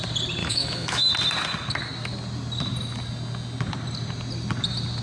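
A basketball bouncing on a hardwood gym floor as a player dribbles it up the court, with scattered short high sneaker squeaks. A steady low hum runs underneath.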